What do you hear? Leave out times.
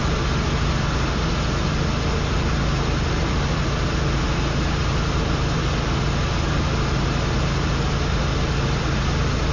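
Helicopter in flight: steady, unbroken engine and rotor noise with a strong low hum.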